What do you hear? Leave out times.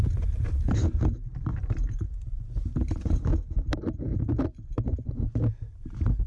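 Rumble of wind and handling on an action camera's microphone, with many scrapes and clicks as a climber grips rock and branches during a scramble.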